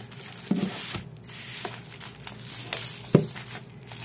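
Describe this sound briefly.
Thin plastic courier mailer crinkling and rustling as it is handled and cut open with scissors.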